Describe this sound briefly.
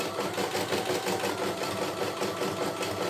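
CNY E960 computerized embroidery machine stitching a design.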